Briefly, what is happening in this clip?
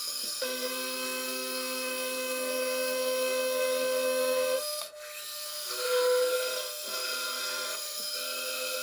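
Milling machine spindle running while an end mill cuts aluminium: a steady multi-tone whine whose pitch shifts a few times.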